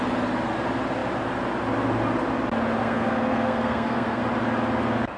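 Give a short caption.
Class 504 side-contact electric multiple unit running slowly past, a steady rumble with a low hum and higher squealing tones from the wheels.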